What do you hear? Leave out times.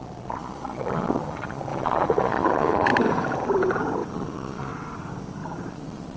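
Snakehead splashing and swirling at the water's surface where it strikes at the lure, in irregular bursts over a steady low hum.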